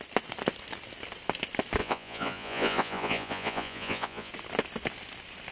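Light rain falling, its drops striking a nearby surface as many irregular sharp ticks over a soft steady hiss.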